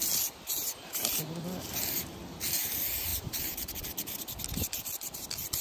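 Aerosol spray-paint can hissing in bursts of different lengths as paint is sprayed onto the bark, the longest burst about two and a half seconds in, with low rustling underneath.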